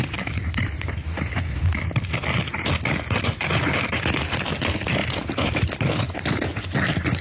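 Footsteps crunching through icy, crusted snow: a continuous, irregular run of crisp crunches.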